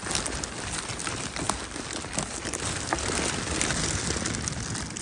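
Footsteps crunching and rustling through lichen and pine needles on a forest floor, a continuous run of small crackles.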